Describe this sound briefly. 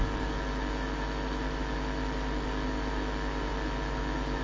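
Steady hum of a vehicle driving along an unpaved gravel road, heard from inside.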